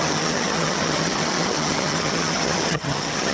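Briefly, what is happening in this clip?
Fast mountain river rushing over rocks and rapids, a steady loud rush of water.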